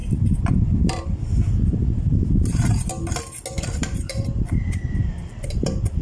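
Metal spatula scraping and clinking against the inside of a stainless steel pot as dry grape gulaman powder is pushed around, with repeated sharp clicks and a longer scrape about two and a half seconds in.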